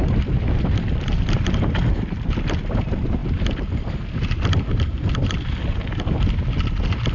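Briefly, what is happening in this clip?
Wind rumbling on the microphone of a camera riding along on a mountain bike down a dirt forest trail, with frequent clicks and rattles from the bike over the rough ground.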